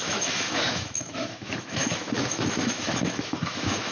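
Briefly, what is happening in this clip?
A cardboard shipping box being opened by hand: knocks, scrapes and rustling of cardboard and packing tape.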